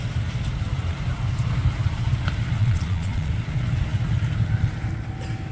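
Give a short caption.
Motorcycle engines running steadily as a line of motorcycles and pickup trucks rides slowly past on a dirt road.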